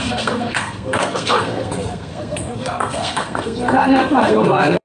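Table tennis rally: the ball clicking off the paddles and bouncing on the table in a quick, irregular run of sharp knocks, with people talking in the background, the voices louder near the end.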